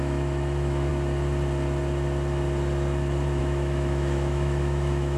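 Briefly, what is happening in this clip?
Outboard motor of a small aluminium launch running steadily at an even, unchanging pitch.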